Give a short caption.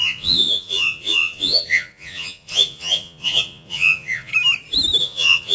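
Oriental magpie-robin (kacer) singing.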